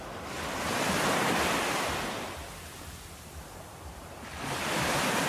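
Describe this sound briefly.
Ocean surf.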